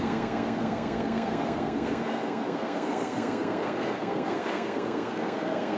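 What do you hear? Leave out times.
New York City subway train running on the rails: a steady rumble with wheel squeal, thin squealing tones that slide slowly downward.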